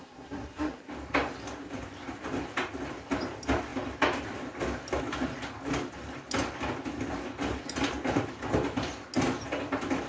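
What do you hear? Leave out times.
Front-loading washing machine drum turning in the wash, clothes and water sloshing and splashing against the door glass over a steady motor hum.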